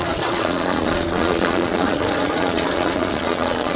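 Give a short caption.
Water pouring steadily from a small fountain spout into a koi pond, splashing on the surface, with a faint low hum that comes and goes underneath.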